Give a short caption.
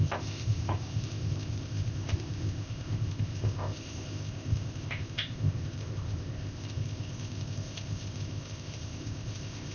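Shami kababs sizzling as they shallow-fry in oil on an iron tawa.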